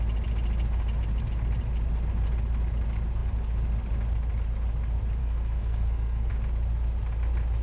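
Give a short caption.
Cessna 172R's engine and propeller droning steadily, heard inside the cockpit.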